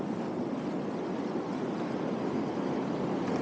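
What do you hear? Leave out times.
Sea surf washing over a rocky shoreline: a steady rushing of breaking, foaming waves.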